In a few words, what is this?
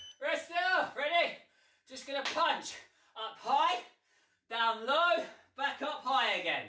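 exercise breathing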